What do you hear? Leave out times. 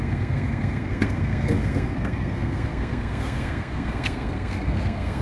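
Steady low rumble of an idling diesel engine, with a few faint knocks.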